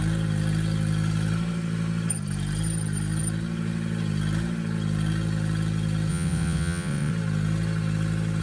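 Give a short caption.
Cub Cadet garden tractor engine running at a steady speed while the front loader's bucket is raised and tilted.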